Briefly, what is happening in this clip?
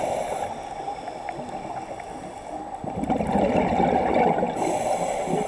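Scuba diver breathing underwater through a regulator.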